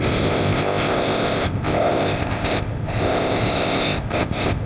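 Aerosol can of carburetor cleaner hissing in three spray bursts of about a second each, soaking the carbon-caked combustion chambers of a cylinder head to loosen the deposits.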